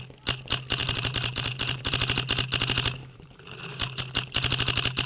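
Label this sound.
paintball marker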